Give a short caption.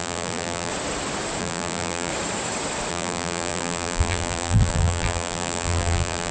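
Steady, faint, high-pitched chirring of field insects such as crickets.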